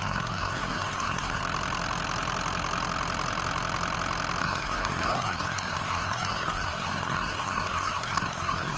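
Ford 6.0 Power Stroke V8 turbo diesel idling steadily, with an even, fast diesel clatter, heard up close in the open engine bay.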